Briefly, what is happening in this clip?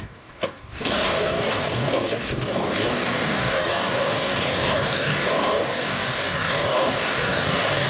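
Choked Johnson 15 hp two-stroke outboard started by hand.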